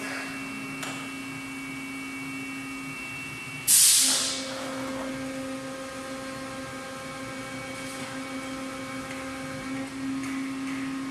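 Yawei 24-cavity PET preform injection moulding machine running with a steady hum. About three and a half seconds in there is a sudden loud burst of hiss that fades within a second, and after it a second, higher steady tone joins the hum for several seconds.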